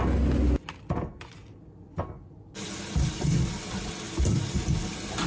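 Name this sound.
kitchen sink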